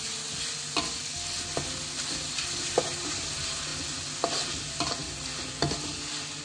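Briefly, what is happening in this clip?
Chopped shallots, chilies, tomato and torch ginger sizzling in oil in a pan as a metal spatula stirs them.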